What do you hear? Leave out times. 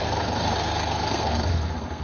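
An engine idling steadily with a low hum.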